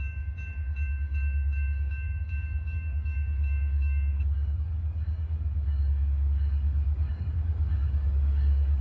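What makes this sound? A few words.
train horn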